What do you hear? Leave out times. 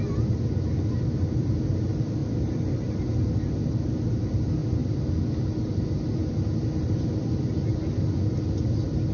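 Steady cabin noise inside a Boeing 737-800 on final approach: the low rumble of its CFM56-7B turbofans and the rush of air past the fuselage, with a steady hum running through it.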